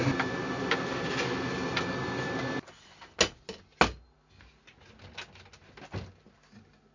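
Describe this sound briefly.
Laser engraver running as it cuts a thin plywood template: a steady machine hum with fan noise and a few ticks.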